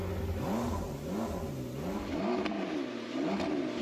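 Car engine revving up and down over and over, its pitch rising and falling about once a second.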